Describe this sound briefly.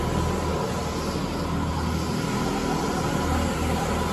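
Advance SC750 walk-behind floor scrubber running while scrubbing, its motors giving a steady whine over a low hum.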